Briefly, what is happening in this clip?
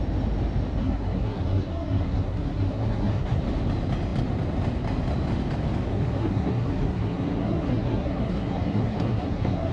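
Freight train led by two diesel locomotives coming on and crossing a railroad bridge.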